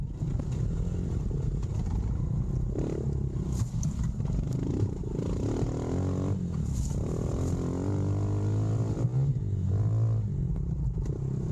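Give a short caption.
Honda CRF110F pit bike's small single-cylinder four-stroke engine ridden hard on a dirt trail, its pitch climbing under throttle and dropping back again and again. Occasional sharp knocks and clatter come from the bike over the rough ground.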